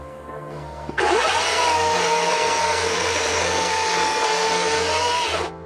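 EGO CS1614E 56V 16-inch cordless chainsaw spinning up to speed about a second in and running steadily as it cuts through fir logs. Near the end it winds down and then starts again at full speed.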